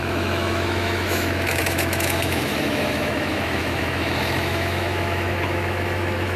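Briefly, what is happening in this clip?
John Deere 6600 tractor's diesel engine running steadily.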